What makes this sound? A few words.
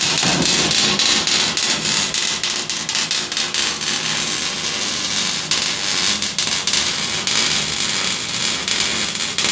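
MIG welder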